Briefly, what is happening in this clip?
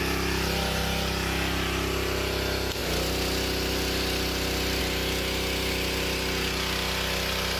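Pressure washer's small 6 hp Kohler single-cylinder engine running steadily at speed after a carburetor clean-out.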